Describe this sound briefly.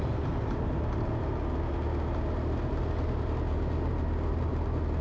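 Steady low rumble of a moving vehicle: engine and road noise, with no break or change in level.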